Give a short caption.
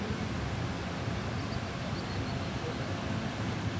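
Steady running noise of a passenger train heard from on board: a low rumble of the wheels on the rails mixed with rushing air.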